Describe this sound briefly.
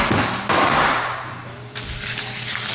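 Unboxing handling noise.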